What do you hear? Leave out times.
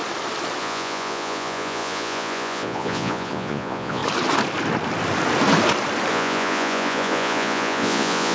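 Small waterfall pouring over rock ledges: a steady rush of water.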